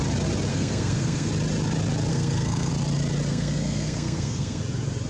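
A steady engine drone with a low hum and a constant hiss, swelling slightly midway, like a motor vehicle running nearby.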